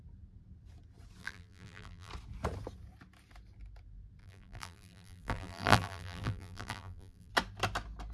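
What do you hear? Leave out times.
Hands handling plastic DVD cases and a cardboard slipcover.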